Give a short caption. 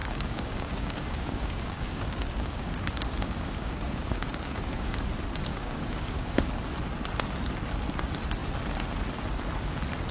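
Steady rain noise with many small, sharp drop ticks scattered irregularly through it.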